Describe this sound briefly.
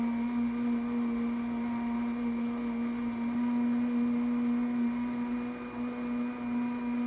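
Electric countertop blender switched on, blending juice with whole strawberries.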